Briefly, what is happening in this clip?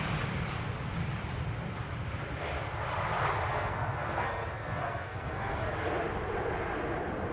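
Jet engines of an easyJet Airbus A319 airliner rolling along the runway: a steady rumbling roar that slowly eases off.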